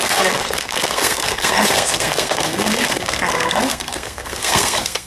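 Brown paper mailer bag crinkling and rustling as it is handled and opened by hand, a dense run of crackles.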